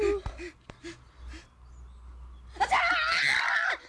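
A child laughing in a few short bursts, then a loud, high-pitched shriek starting near three seconds in.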